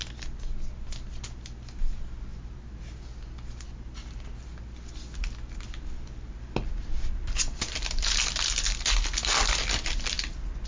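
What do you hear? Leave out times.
A foil trading-card pack wrapper being torn open and crinkled.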